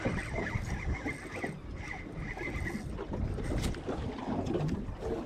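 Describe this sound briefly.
Wind buffeting the microphone and water slapping against a small fishing boat, with a spinning reel being wound in short stretches as fish are brought up.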